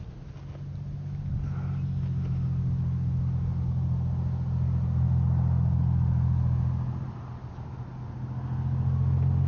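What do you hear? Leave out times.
A motor vehicle's engine running with a low, steady hum that swells, eases off briefly, grows louder again.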